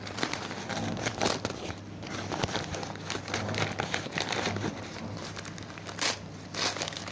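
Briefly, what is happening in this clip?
Plastic packaging crinkling and rustling in uneven handfuls as hands unwrap it.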